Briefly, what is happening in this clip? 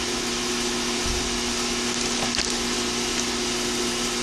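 An A/C refrigerant recovery and recharge machine running with a steady hum.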